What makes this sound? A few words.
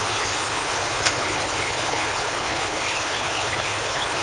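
ambience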